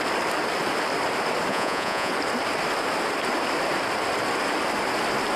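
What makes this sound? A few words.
creek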